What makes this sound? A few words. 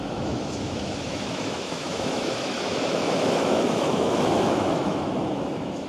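sea waves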